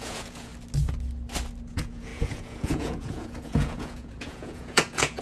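Tissue paper rustling and crinkling as hands work through it inside a cardboard jersey box, with several sharp knocks and taps of the box being handled. The loudest is a pair of knocks near the end.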